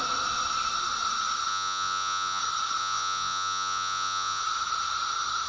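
Cicada singing: one steady, unbroken, high-pitched buzz. The sound comes from the insect's ribbed tymbal membranes on the abdomen popping in quick succession, and it is the male's mating call.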